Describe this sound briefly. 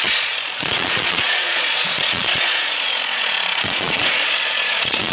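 Electric demolition hammer chiselling into a reinforced concrete (RCC) slab, running with continuous rapid hammering as the bit breaks up the concrete.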